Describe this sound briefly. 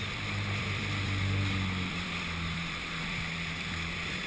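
Sea-Doo 3D Di jetski's 951 cc two-stroke twin running at low speed, a steady low engine hum over water and wind hiss.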